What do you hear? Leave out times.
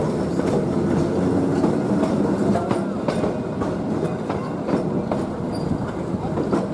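Passenger railcar rolling along the track, heard from on board: a steady rumble with the wheels clicking over the rail joints.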